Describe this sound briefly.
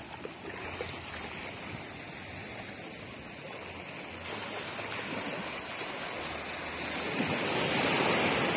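Small waves breaking and washing up a sandy beach.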